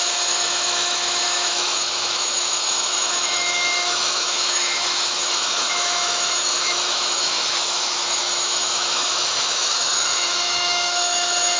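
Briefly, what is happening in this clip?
Table saw cutting through a thick butcher block countertop.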